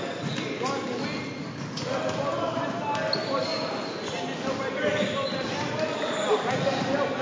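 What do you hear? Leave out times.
Basketballs bouncing on a hardwood gym floor, with the voices of players talking and calling out across a large, echoing sports hall.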